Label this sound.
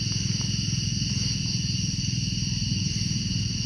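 insects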